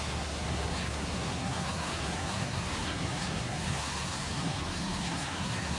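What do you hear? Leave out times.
Heavy-equipment engine running steadily at a constant pitch.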